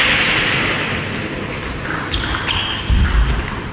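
Table tennis balls bouncing in a sports hall: a few scattered light clicks over a low hall hiss, with a couple of dull thumps about three seconds in.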